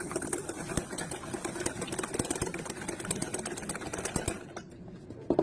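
Wire whisk beating eggs in a stainless steel bowl: a rapid, steady clatter of the wires against the metal that stops about four and a half seconds in, followed by a few sharper knocks near the end.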